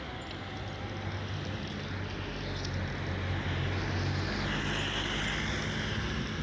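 Engine hum and road noise from a moving vehicle, heard from on board, with a louder rushing hiss for a second or two past the middle.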